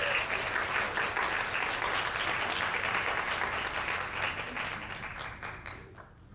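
Audience applauding, dense clapping that fades away about five and a half seconds in.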